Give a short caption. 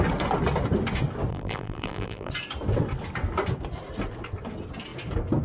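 Cattle running through a steel handling alley, the steel panels rattling and clanking as the animals push past.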